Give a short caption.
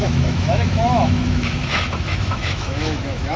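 A Toyota Tacoma pickup's engine pulling under light throttle as the truck crawls its front wheel up a steel flex ramp.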